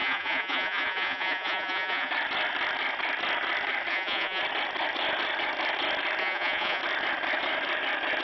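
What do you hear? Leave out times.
Steam locomotive exhaust chuffs played by the DCC sound decoder through the small speaker of an O-scale SNCF 141R model locomotive, a steady rapid rhythm of beats as it runs.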